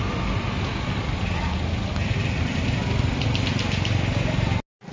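Street ambience dominated by motor vehicle engines idling and running, a steady low rumble with faint crowd voices. It drops out suddenly for a moment near the end.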